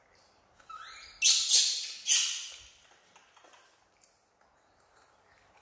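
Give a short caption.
Baby macaque screaming: a short rising squeal.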